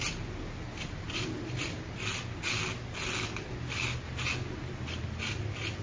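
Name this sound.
safety razor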